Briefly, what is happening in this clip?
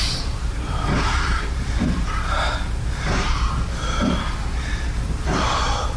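A man breathing hard during a set of leg extensions.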